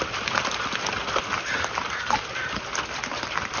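Irregular light taps and crinkles of plastic being handled and pressed into a clear plastic storage bin, over a steady hiss of rain.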